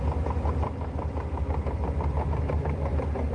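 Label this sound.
bulldozer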